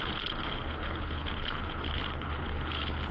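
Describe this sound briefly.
Holden Kingswood's engine running at low road speed, heard from inside the cabin.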